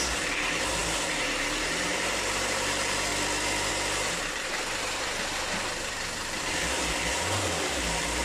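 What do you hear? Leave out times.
Renault Kangoo's F8Q 1.9-litre four-cylinder diesel engine starting after an oil change, run briefly to fill the new oil filter.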